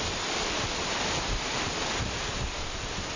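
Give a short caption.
Irrigation water pouring steadily over a row of notches in a concrete water-dividing weir and rushing into the basin below. Wind buffets the microphone throughout.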